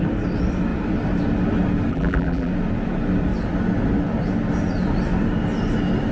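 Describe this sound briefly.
R160 subway train running through a tunnel, heard from inside the car: a steady rumble of wheels and motors.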